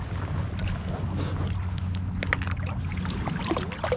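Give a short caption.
Light splashing and sloshing of water as a hooked brown trout is played in on a fly rod, with scattered knocks and rustles of gear handling.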